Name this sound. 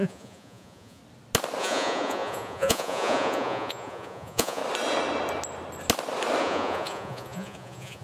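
pistol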